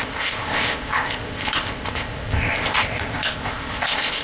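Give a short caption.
Hand ratchet with an extension and Allen bit clicking in short irregular strokes, tightening the fairing's fork-tube clamp bolts.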